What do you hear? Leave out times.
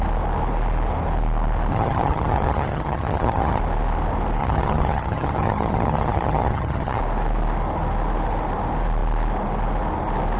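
City road traffic heard while riding a bicycle through it: a loud, steady rush with a low rumble underneath.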